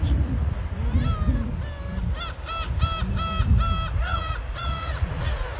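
A bird calling in a quick series of about a dozen short, evenly spaced notes, about three a second, which trail off near the end. There is a low rumble underneath, loudest just at the start.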